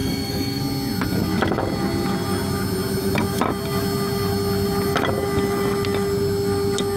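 CNC rotary engraving machine running with a steady hum and a held tone, with sharp clicks and knocks every second or two.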